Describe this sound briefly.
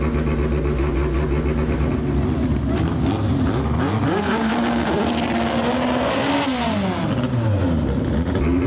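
Naturally aspirated Honda Civic drag car's four-cylinder engine held at high revs, dipping and climbing in pitch several times.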